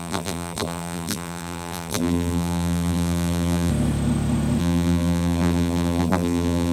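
Portable generator running, with a few light clicks as the dryer's start knob is pushed; about two seconds in, the clothes dryer's motor starts and the generator takes the load, its steady hum jumping louder and building slowly as it works extra hard.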